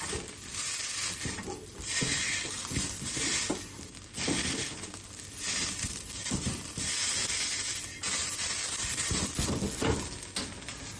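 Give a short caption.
Rice sizzling in a hot wok while a wooden spatula scrapes, pushes and taps it around the pan in irregular strokes, breaking up a clump of fried rice made from frozen rice.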